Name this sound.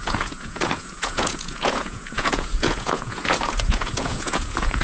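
footsteps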